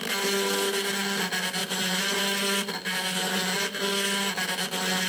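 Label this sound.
stepper motor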